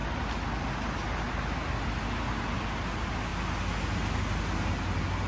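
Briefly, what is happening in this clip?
Steady city street traffic: a continuous low rumble of car engines and tyres, with a few faint ticks.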